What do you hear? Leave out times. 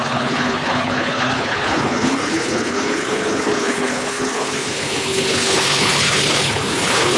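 Drag-racing engines at wide-open throttle on several runs down the strip, their pitch climbing and dropping as they shift through the gears.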